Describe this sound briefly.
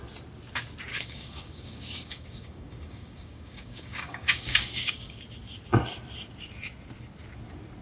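Paper and stationery being handled: soft rustling with scattered light taps and clicks, three of them sharper than the rest.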